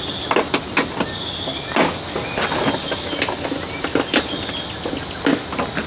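Red pop-up dog crate being folded and latched by hand: a scatter of sharp clicks and knocks as its panels and locks snap into place, with two louder knocks about 2 seconds and 5.3 seconds in.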